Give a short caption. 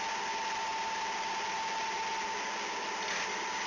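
Turret lathe running under power from its 2 hp Brook electric motor: a loud, steady high whine over mechanical running noise, with a few sharp clicks.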